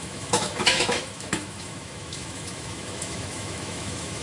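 Egg frying in a stainless steel wok over a gas burner, with a steady low rumble underneath. A metal cup clatters and scrapes against the wok a few times, about half a second to one and a half seconds in.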